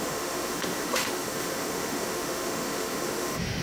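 Steady low hiss of room noise in a small room, with a few faint light taps and a brief brushing sound about a second in, from makeup brushes, sponges and compacts being handled.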